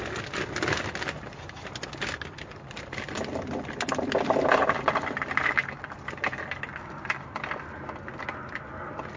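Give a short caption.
Hard boilie bait balls poured from a plastic bag into the plastic hopper of a Ridge Monkey boilie crusher.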